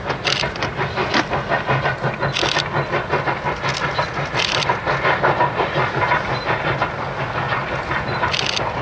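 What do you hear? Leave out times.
Cumbres & Toltec narrow-gauge steam locomotive working a train.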